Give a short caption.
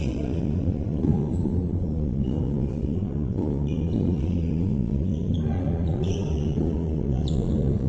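Tennis rally.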